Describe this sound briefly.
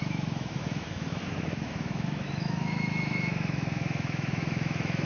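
Motorbike engine running steadily at low speed through floodwater, under a constant rush of water spray and wind. A thin high whine comes and goes.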